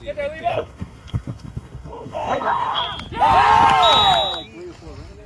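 Players and onlookers yelling on a flag football field during a play, with drawn-out rising and falling shouts that peak loudest about three to four and a half seconds in. Two short, high, steady tones sound during the shouting.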